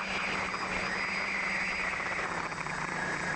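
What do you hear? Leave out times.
TBS Discovery quadcopter's electric motors and propellers buzzing steadily in flight, heard up close from the camera mounted on the frame. The pitch dips a little now and then as the throttle changes, with rushing air noise that swells and fades.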